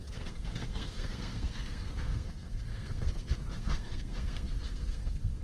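Wind buffeting a GoPro's microphone as a hardtail mountain bike rolls down a muddy dirt trail, a steady low rumble under many small clicks and rattles from the tyres and bike over bumps.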